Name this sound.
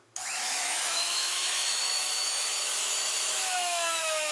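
router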